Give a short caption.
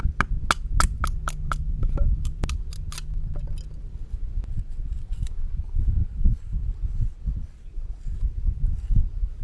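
A knife blade carving wooden sticks into feather sticks.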